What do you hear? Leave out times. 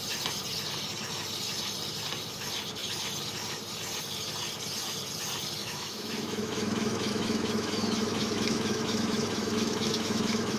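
Flat lap running wet while a quartz egg is ground against a spinning diamond-coated lapping disc: a steady rushing, gritty hiss of water and stone on the disc.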